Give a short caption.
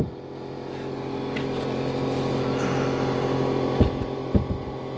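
Pneumatic framing nailer driving nails into a cedar sister joist: a string of sharp bangs, often two or three in quick succession, about twenty in all. Under them runs the steady hum of the air compressor feeding the nailer.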